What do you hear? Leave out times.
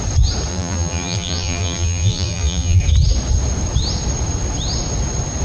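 Outdoor ambience.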